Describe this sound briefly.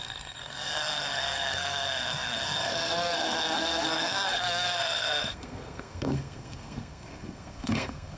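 Cordless drill motor running at slow speed as it winds enamelled copper wire onto a steel rod held in its chuck.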